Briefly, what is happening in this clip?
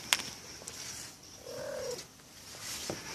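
Phone handling noise: scattered clicks and knocks.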